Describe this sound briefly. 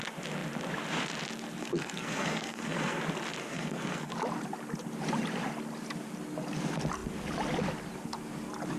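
Kayak paddle strokes.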